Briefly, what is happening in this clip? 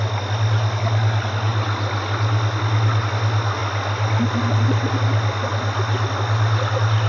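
Shower water running with an even hiss, under a steady low hum with a regular pulse that is the loudest sound throughout.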